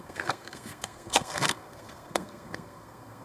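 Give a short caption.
Handling noise close to the microphone.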